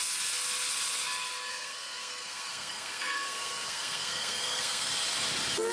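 Steam locomotive No. 40 hissing steadily as it stands under steam, with faint steady tones inside the hiss. A brief higher-pitched sound cuts in near the end.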